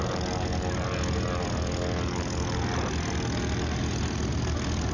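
P-51 Mustang's Packard Merlin V12 running at low taxi power with its propeller turning, a steady, loud engine note as the fighter taxis close by. The pitch slides down a little as it goes past.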